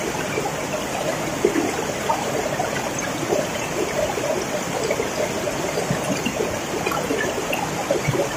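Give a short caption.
Water of a small river flowing steadily.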